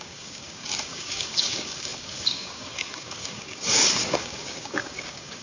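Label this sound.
rustle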